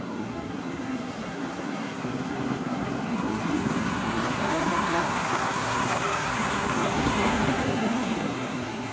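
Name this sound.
tractor engine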